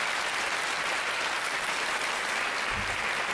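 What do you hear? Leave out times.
Audience applauding.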